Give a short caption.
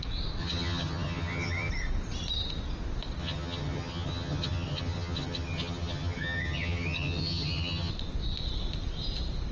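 Small garden birds chirping and singing off and on, over a steady low outdoor rumble. Scattered sharp clicks and taps run through it.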